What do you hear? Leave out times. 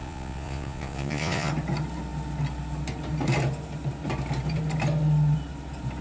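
Wheeled excavator's diesel engine running steadily, its note swelling at times under load.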